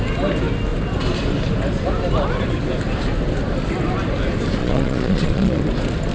cologne, schildergasse, passanten
hochbetrieb am feitga nachmittag, gesprächsfetzen, stimmen, schritte
soundmap nrw: social ambiences/ listen to the people - in & outdoor nearfield recordings